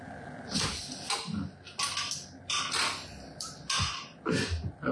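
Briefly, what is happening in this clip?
Sheets of printer paper being handled and rustled on a wooden table.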